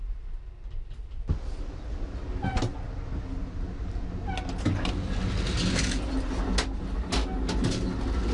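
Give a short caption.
Passenger train running: a steady low rumble with sharp clicks and rattles from the wheels and car.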